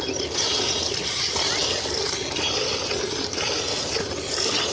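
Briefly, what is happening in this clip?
Jets of buffalo milk squirting rhythmically into a steel bucket as a water buffalo is milked by hand.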